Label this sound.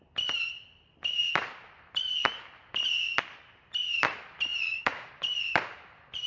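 firework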